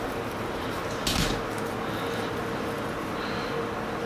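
A single short, sharp clack about one and a half seconds in, over quiet room tone with a faint steady hum.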